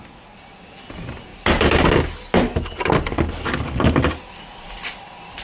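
A faint putter click, then about a second and a half later the golf ball drops into the plastic cup of an indoor putting mat. Loud plastic knocks and rattles follow for about three seconds as a hand scoops the ball out of the hole.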